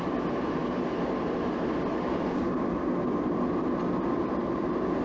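Forge running with a steady, even rushing noise and a faint constant hum, heating steel billets for forge welding.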